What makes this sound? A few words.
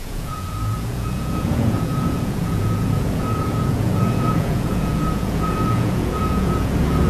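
reversing alarm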